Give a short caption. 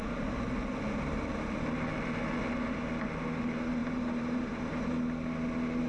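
Cessna 152's Lycoming O-235 four-cylinder piston engine and propeller running at steady power, heard inside the cabin.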